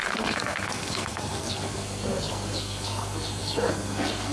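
Spectators clapping a good bowl, the applause dying away after about a second, followed by small birds chirping now and then.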